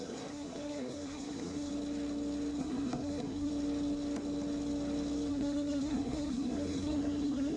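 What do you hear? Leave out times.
Walinga High Output Auger (HOAG) unloading system on a bulk feed trailer running steadily while it empties the feed compartment.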